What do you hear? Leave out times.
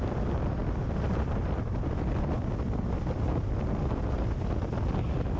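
Steady wind buffeting on the microphone of a camera on a moving car, over the car's road and tyre noise.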